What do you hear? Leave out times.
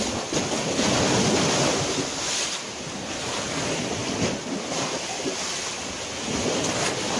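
Small waves of a calm Mediterranean Sea washing onto the beach, with wind rumbling on the microphone.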